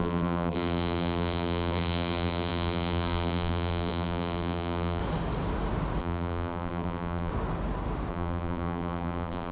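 Electric commuter train running on curved track, its wheels squealing in a cluster of high, steady tones from about half a second in until past the middle, over a low rumble that slowly fades as the train moves away.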